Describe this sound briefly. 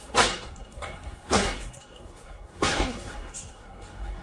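Engine hoist loaded with a 351 Windsor engine and transmission on chains, clanking and creaking as it is shoved along the pavement.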